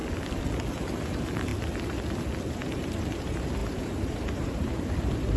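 Wind blowing through a forest of spruce and bare trees: a steady rushing with low rumbling gusts on the microphone, swelling a little near the end, and scattered faint ticks of raindrops.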